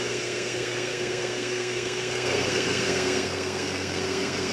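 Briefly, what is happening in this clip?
Motorcycle engine running steadily at cruising speed, heard from on the bike itself, its note drifting slowly up and down.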